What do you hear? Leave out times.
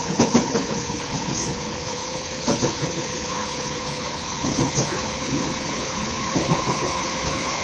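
Inside a Merseyrail electric train on the move: a steady rumble of wheels on the rails with irregular knocks over the track.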